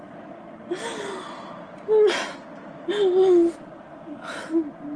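A woman crying: about four gasping, breathy sobs with short wavering whimpers, the loudest about two seconds in, then a longer, steadier whimper near the end.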